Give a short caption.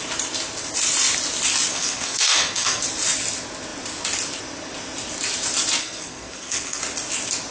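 A wrapped mint's plastic wrapper crinkling and rattling in irregular bursts as a cat bats it around a hard wood-look floor.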